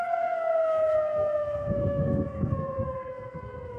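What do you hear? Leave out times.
Civil defense siren wailing.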